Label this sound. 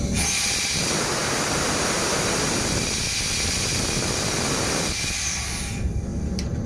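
locomotive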